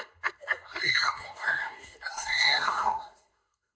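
People laughing and shrieking in two long loud bursts, which cut off suddenly about three and a half seconds in.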